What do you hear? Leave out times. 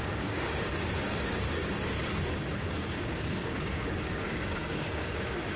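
Freight cars (covered hoppers, open hoppers and boxcars) rolling steadily past at close range: a continuous roar of steel wheels on rail with clickety-clack over the rail joints and a thin high wheel squeal.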